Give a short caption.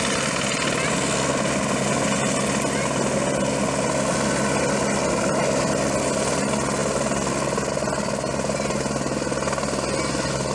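Firefighting helicopter with a slung water bucket hovering low over a river, its rotor and engine running steadily.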